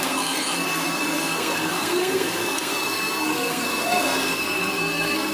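Metal lathe running steadily, spinning a meat grinder body held in its four-jaw chuck, with an even machine noise and a thin high whine.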